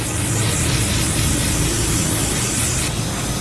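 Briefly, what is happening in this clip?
WD-40 aerosol can spraying through its straw onto a rusty steel hatchet head.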